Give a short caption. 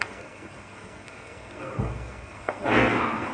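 Sliced onions sizzling in hot oil in a frying pan as they are fried toward brown, stirred with a spatula.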